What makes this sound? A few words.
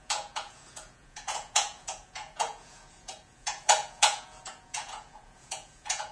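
wrench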